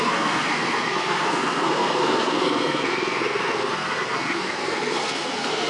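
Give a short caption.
Continuous engine noise of passing motor traffic, with its pitch wavering up and down.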